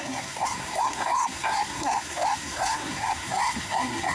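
Young puppies whimpering and crying: a quick, steady run of short high cries, about three a second, each rising and then falling in pitch.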